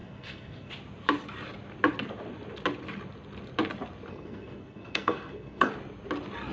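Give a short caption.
Metal ladle stirring a simmering curry in an aluminium pot, clinking and knocking against the pot's side in a string of separate strikes.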